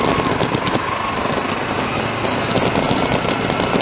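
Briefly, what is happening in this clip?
A vehicle's engine pulling away and accelerating through the gears.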